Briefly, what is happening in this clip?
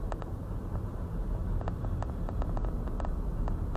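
Freight train rolling past through a grade crossing.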